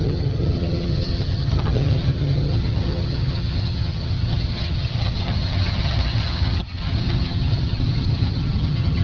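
Buick 455 cubic-inch V8 idling with a steady low rumble.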